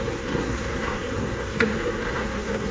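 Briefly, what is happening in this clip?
Penne and zucchini-tomato sauce sizzling in a stainless steel skillet while being stirred with a wooden spoon, with a few light knocks of the spoon against the pan. A steady hum runs underneath.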